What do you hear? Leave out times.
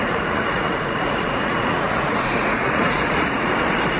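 Kawasaki R160B subway car running, heard from inside the car: a steady rush of wheel and motor noise with no distinct knocks or tones.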